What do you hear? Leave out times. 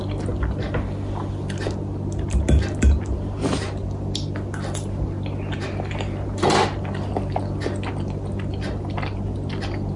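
Close-miked chewing of a mouthful of potato gratin and vegetables: soft, quiet mouth sounds with many small clicks over a faint steady hum.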